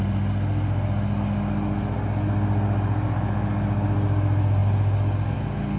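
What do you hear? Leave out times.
Gravely zero-turn riding mower's engine running steadily under load as its deck cuts tall grass, a loud even hum.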